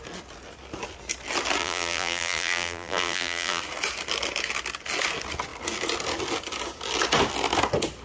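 Clear plastic packaging from a Pokémon card collection box being handled and pulled apart, crinkling and crackling in an irregular run, with a louder crackle near the end.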